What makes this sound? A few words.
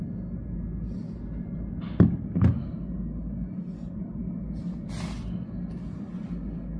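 phone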